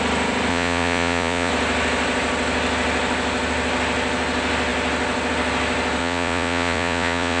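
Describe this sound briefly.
Steady, unchanging machine hum from a running motor or engine, with a thin high whine above it.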